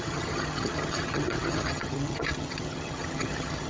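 Wood duck ducklings shifting about on the nest box floor: a cluster of small scratches and taps from about one to nearly three seconds in, the sharpest just past the middle, over a steady low hum.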